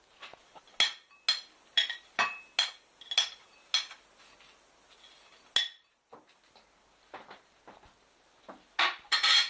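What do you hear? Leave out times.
Metal spoon clinking and scraping against a glass salad bowl and other bowls as salad is mixed and dished out: irregular sharp clinks with a ringing tone.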